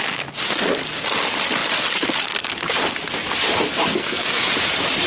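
Thin plastic trash bags and snack-packet wrappers rustling and crinkling as hands rummage through them, a continuous crackle broken by many sharp crinkles.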